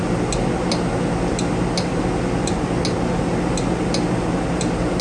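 Snap Circuits S3 relay clicking back and forth as it alternately switches a red and a green LED, a faint regular ticking of about two clicks a second, paired unevenly, like an old-fashioned car turn signal.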